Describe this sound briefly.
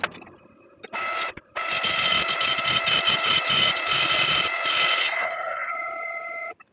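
Metal lathe running with a steady high-pitched whine over a hiss.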